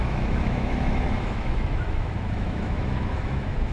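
Motorcycle engine running steadily at low city speed, a continuous low hum with road and traffic noise around it.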